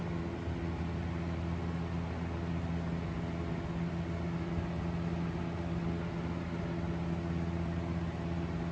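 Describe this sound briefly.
1995 Windmere (Lakewood) box fan: a few clicks.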